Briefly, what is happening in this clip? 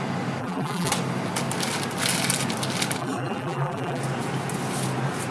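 Steady low hum of kitchen equipment.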